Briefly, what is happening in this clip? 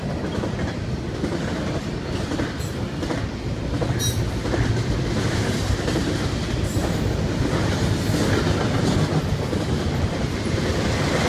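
CSX double-stack intermodal freight train rolling past a grade crossing: a steady rumble with wheels clacking over rail joints.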